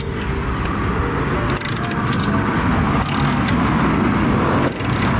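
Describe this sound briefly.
Socket ratchet on the rear hub nut of a 2002 Ford Focus clicking in several short runs as it is worked back and forth. The nut is seized and won't break loose even with a cheater bar.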